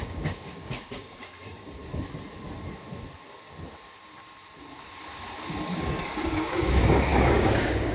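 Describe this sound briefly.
Wheels of a moving passenger train clattering over the rail joints, heard from aboard.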